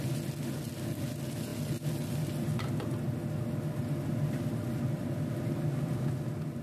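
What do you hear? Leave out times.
Shallots, garlic, chillies and aromatics frying in oil in a pan on a gas stove: a steady sizzle over the low, even rumble of the burner.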